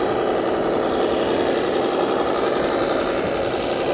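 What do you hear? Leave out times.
Radio-controlled MAN 6x6 truck towing a loaded lowboy trailer, its engine and drivetrain running steadily under load.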